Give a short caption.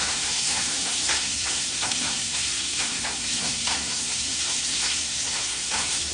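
Ground sausage sizzling steadily as it browns in a frying pan, with frequent short scrapes and taps of a spatula stirring and breaking it up.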